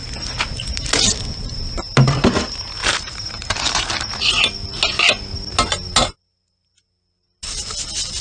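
Irregular clinks and clatter of a metal bowl and cooking utensils being handled, with plastic bag rustling, over a steady high-pitched background tone. The sound drops out to dead silence for about a second near the end, then the background returns.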